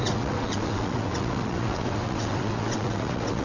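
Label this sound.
bird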